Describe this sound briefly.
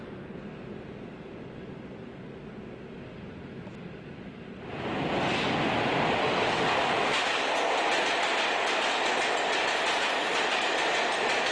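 NYC subway train, a G train of R46 cars, approaching through the tunnel with a steady rumble that slowly fades.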